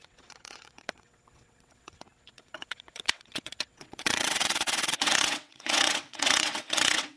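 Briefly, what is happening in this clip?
Metal clinks and taps as a bearing separator and puller are fitted onto a Toyota E153 transaxle to pull a shaft bearing.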